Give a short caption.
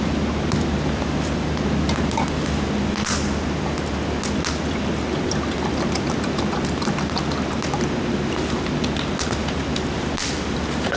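Swedish fire log burning, crackling with sparse small clicks and pops over a steady low rush.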